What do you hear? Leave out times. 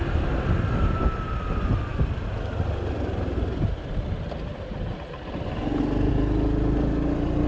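Small motor scooter of up to 125 cc riding, its engine mixed with wind rushing over the microphone.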